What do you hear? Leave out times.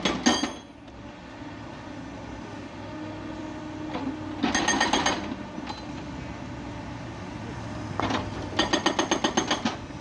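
Hydraulic rock breaker on a Hyundai crawler excavator hammering rock in rapid, loud blows.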